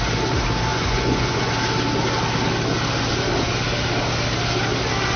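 A steady engine drone under the rush and splash of a water jet washing mud and gravel down into a sluice.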